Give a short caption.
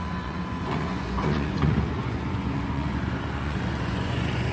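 An engine idling steadily close by.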